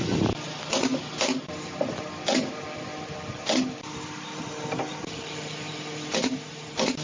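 Pneumatic nail gun firing nails into pallet-wood slats: about eight sharp shots at uneven intervals, two close together a second in and four close together in the last few seconds.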